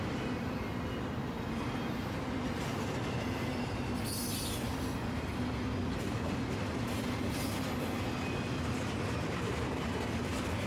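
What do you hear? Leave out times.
Double-stack intermodal train's container well cars rolling past, a steady loud rumble and clatter of steel wheels on the rails, with faint high wheel squeals now and then.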